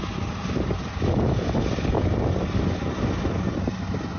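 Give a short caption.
Kubota DC-70 rice combine harvester's diesel engine running steadily as the machine cuts rice, with wind buffeting the microphone in irregular gusts.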